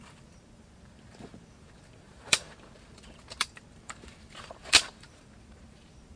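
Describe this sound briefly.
Knife blade cutting into a wooden stick being whittled: irregular sharp clicks and knocks, about a dozen.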